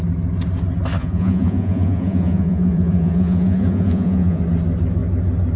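Jeep Grand Cherokee's engine held at steady high revs while its wheels spin in deep mud, with a few sharp knocks from mud and debris striking the vehicle.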